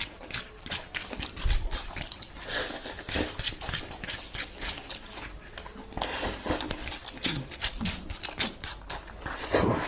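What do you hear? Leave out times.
Two people eating noodles with forks from foil plates: chewing and slurping, with scattered small clicks and scrapes of forks on the foil.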